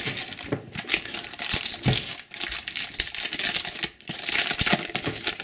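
Foil wrapper of a Panini Adrenalyn XL trading card booster pack crinkling and tearing as it is handled and ripped open: a dense run of crackling with two brief pauses.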